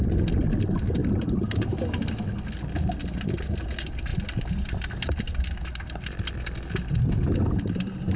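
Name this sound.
diver bubbles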